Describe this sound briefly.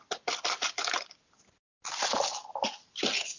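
A spoon stirring a thick homemade chocolate mixture in a small bowl: quick repeated scrapes and clinks against the bowl, in two runs with a short pause between.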